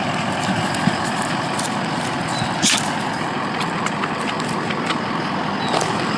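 Steady background noise outdoors, with one loud sharp click about two and a half seconds in and a few faint ticks near the end.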